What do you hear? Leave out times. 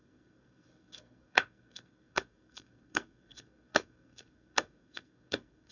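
2023 Panini Mosaic football trading cards being flipped through one at a time from a stack in the hand.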